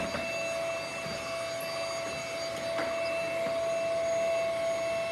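Steady machine hum holding one constant pitch, with a faint click about three seconds in.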